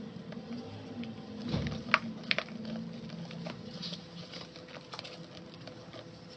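A block of dry clay crumbled between fingers over a basin of clay powder: soft crumbling and a patter of crumbs and dust falling. Two sharper crunches come about two and two and a half seconds in.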